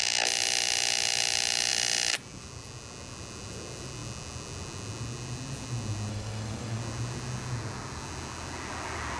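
Telefunken Gavotte tube radio's speaker as the dial is tuned between stations: a buzzing tone for about three seconds that cuts off abruptly, then hiss and static with a low, wavering rumble.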